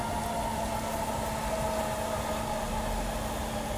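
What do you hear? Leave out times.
A closing soundtrack drone: a steady low hum over a rumbling noise bed.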